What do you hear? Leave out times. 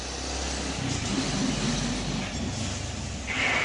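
A motor vehicle's engine rumbling and growing louder.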